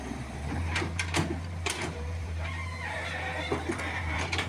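Wheeled excavator's diesel engine running steadily at a low hum, with a cluster of sharp metallic clanks about a second in and two more near the end.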